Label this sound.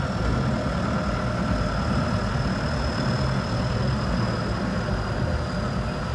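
tractor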